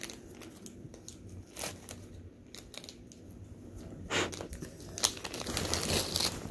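Small clear plastic zip bag crinkling as it is handled, in faint scattered crackles that grow busier and a little louder in the second half.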